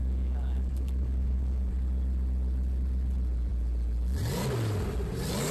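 Ford 460 (7.5-litre) big-block V8 of a 1983 F350 idling steadily, then revved twice about four seconds in, the pitch climbing and falling with each rev.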